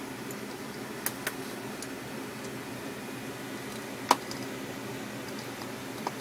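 Four scattered sharp clicks from a computer mouse over a steady faint low hum.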